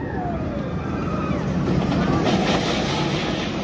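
Roller coaster train rolling on its steel track with a loud rumble that swells toward the middle, a few brief falling whines riding over it.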